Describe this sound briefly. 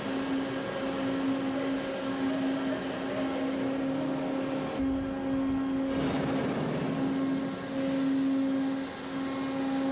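Heavy machinery running with a loud, steady pitched hum over a rumbling mechanical noise; the background noise shifts abruptly a few times.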